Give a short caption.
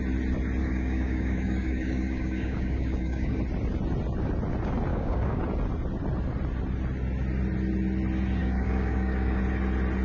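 Mercury 50 outboard motor running the boat at speed, a loud steady drone with wind rushing over the microphone.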